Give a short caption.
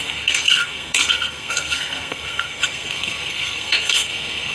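Steel spoon stirring and scraping potato cubes frying in a stainless-steel pot, with irregular clinks and scrapes against the metal over a steady sizzle.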